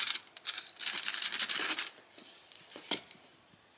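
A cat wand toy being handled and moved over a looped carpet: two short spells of quick scratchy rattling, then a single click about three seconds in.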